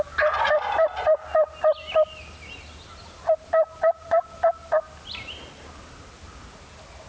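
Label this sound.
turkey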